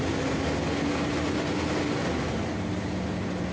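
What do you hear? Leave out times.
Scania N94UB single-deck bus's nine-litre five-cylinder diesel engine and road noise, heard inside the passenger saloon while driving.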